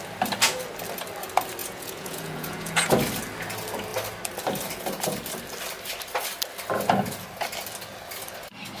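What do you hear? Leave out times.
Silicone spatula stirring and scraping custard in a nonstick saucepan: irregular wet squelches and scrapes with light taps against the pan. The pastry cream is thickening as it cooks.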